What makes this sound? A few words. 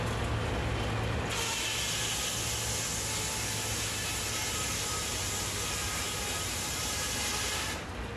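sawmill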